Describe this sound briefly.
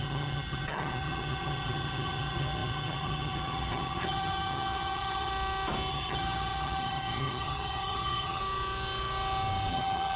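Peerless VB-1820XL vertical band saw running: a steady hum made of several fixed tones.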